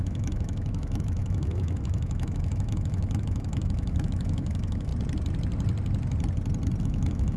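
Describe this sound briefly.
Motorcycle engines running steadily at low speed in a dense group ride, the rider's own 2013 Kawasaki Ninja 636 among them, heard as a constant low drone through a helmet-mounted camera with some wind noise.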